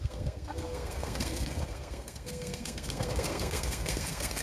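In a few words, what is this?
pigeon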